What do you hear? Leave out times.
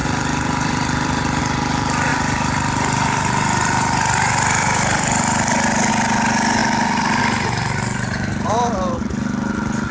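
Small engine of a stripped-down riding lawn mower running steadily at a constant speed.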